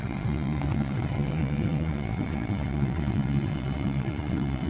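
Cabin noise of a Boeing 777-300ER on approach, heard inside the cabin beside its GE90-115B engine: a steady deep rumble of engine and airflow with a faint steady whine.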